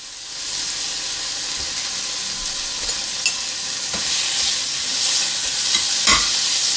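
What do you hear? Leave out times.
Bacon sizzling in a dry non-stick frying pan.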